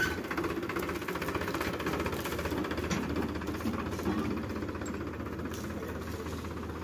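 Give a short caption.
Powertrac Euro 50 tractor's diesel engine running steadily with a rapid knocking clatter.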